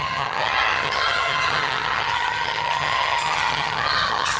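Volleyball rally in a gymnasium: shoes squeaking on the hardwood court, voices from players and the crowd, and a few sharp ball hits near the end.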